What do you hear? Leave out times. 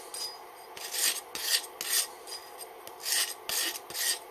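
Hand sanding of a 3D-printed metal case with a sanding sponge and sandpaper.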